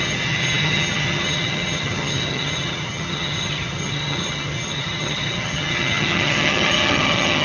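Pool skimmer drawing water in: a steady run of water with a low pump hum, the swirling water getting louder near the end. Crickets chirp through it about twice a second.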